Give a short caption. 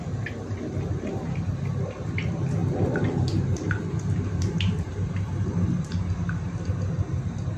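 Thin stream of water from a bathroom tap trickling into a ceramic basin, with scattered sharp drips and small splashes as a cat laps at the stream.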